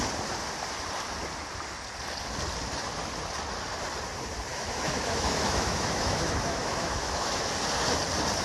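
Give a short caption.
Sea waves washing against a rocky shore.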